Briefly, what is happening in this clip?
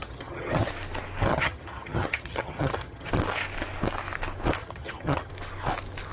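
Crushed ice being bitten and chewed close to the microphone: a dense run of sharp, irregular crunches and crackles, with a low steady hum underneath.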